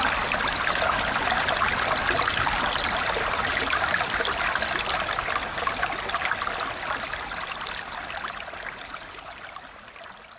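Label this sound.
water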